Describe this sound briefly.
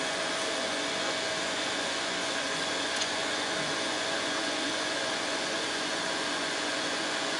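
A machine running steadily in the workshop.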